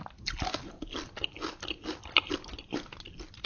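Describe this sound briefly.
Close-miked eating sounds of fufu with palm nut soup and BBQ turkey wings eaten by hand.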